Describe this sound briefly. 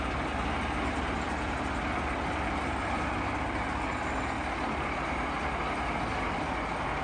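TEM18V diesel shunting locomotive running steadily as it rolls slowly past at close range and moves away.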